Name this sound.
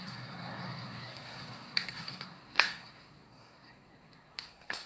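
plastic bag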